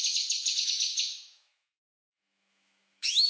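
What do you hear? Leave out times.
Female blue-masked leafbird (cucak kinoi) singing fast and dense.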